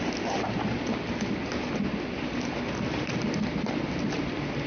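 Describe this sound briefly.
Scissors snipping and scraping through a parcel wrapped in plastic packing tape and paper, with irregular small clicks and crinkling rustle of the tape and wrapping.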